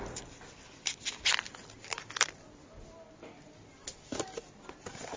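Hands handling small cardboard boxes on a concrete ledge: a handful of faint, scattered scrapes and clicks with quiet gaps between them.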